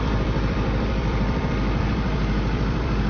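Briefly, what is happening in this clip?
Compact loader tractor's engine running steadily at raised throttle.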